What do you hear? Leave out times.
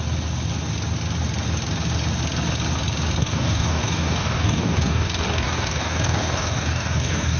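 Kartar 4000 combine harvester running steadily while cutting wheat: an even, low engine drone with a steady hiss of the working machinery above it.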